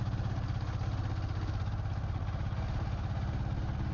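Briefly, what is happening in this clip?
Motorcycle engine running under load as the bike pulls uphill.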